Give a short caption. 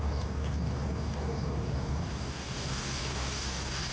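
Crickets chirping at an even pace over a low, steady rumble.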